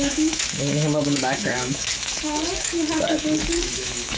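Bacon sizzling in a frying pan: a steady frying hiss with frequent sharp pops of spitting fat.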